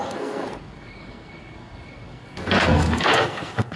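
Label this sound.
door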